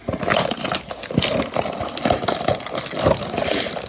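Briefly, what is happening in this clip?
Plastic shrink wrap on a cardboard trading-card box crinkling and crackling as it is picked at and torn off.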